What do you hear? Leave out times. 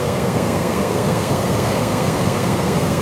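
Sea surf breaking against a rocky shore.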